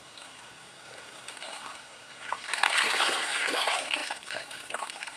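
Shallow river water splashing and trickling as a person moves through it, starting about halfway in and lasting a second or two.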